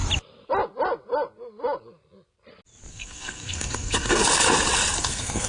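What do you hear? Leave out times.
Rural morning ambience: birds chirping in short falling notes, and a rooster crowing several times in arching calls, over a steady low rumble.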